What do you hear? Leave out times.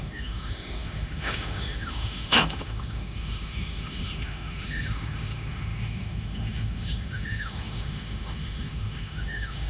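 Rural pond-side ambience: a steady high insect drone, many short bird chirps and a low wind rumble on the microphone.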